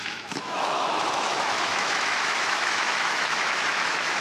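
Applause: a couple of separate claps, then steady, dense clapping from about half a second in.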